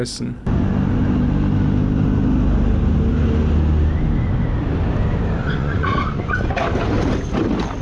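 Motorcycle engine running steadily at city speed, heard from a helmet camera with road and wind noise. Near the end come a few sharp knocks and a clatter as the motorcycle goes down in a crash.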